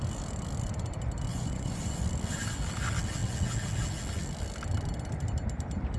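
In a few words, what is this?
fishing reel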